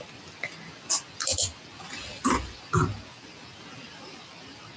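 A handful of faint, sharp clicks from a computer mouse and keyboard, two of them in quick succession.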